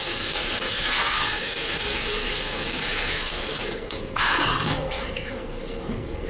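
Running tap water hisses steadily and stops about three and a half seconds in. A few soft gulps follow as a boy drinks water from a steel tumbler.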